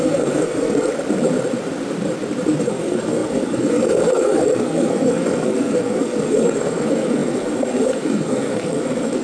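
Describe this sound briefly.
Underwater ambience picked up by a submerged camera.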